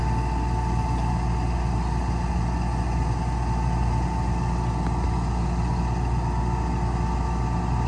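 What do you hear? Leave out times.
Heavy diesel construction machinery running steadily with a low, even engine drone.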